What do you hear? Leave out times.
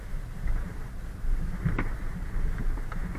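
Car driving on a rough unpaved road.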